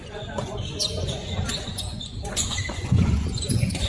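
Badminton play on a wooden sports-hall floor: footfalls, squeaking shoes and sharp racket hits on shuttlecocks, with the loudest thud about three seconds in, among players' voices in the echoing hall.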